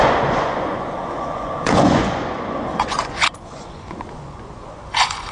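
Rifle shots on a running-boar target range: one report right at the start and another about one and a half seconds in, each trailing off in a long echo off the range's wooden baffles. A few sharp metallic clicks follow about a second later.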